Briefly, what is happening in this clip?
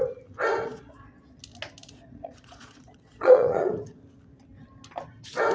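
Dog barking over and over in runs of short barks.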